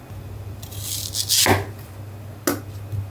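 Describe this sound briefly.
Kitchen knife cutting an onion on a wooden cutting board.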